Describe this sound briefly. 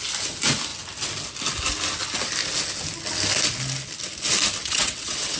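Gift packaging rustling and crackling as it is handled and opened by hand, with a few sharper crackles at irregular moments.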